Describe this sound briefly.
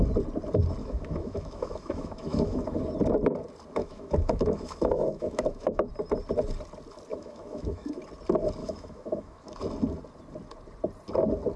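Water sloshing and splashing against a kayak's hull, surging unevenly, with scattered short knocks.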